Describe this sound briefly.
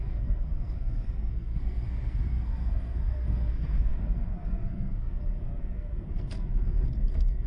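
Hyundai Santamo with an automatic gearbox driving slowly at low engine revs, heard from inside the cabin as a steady low engine and road rumble. A few short clicks or rattles sound over it.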